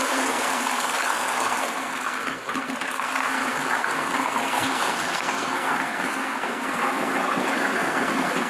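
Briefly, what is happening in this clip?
Corded hammer drill running a mixing paddle through mortar and water in a plastic bucket, a steady churning motor noise.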